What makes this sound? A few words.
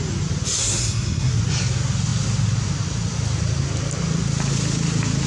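monkey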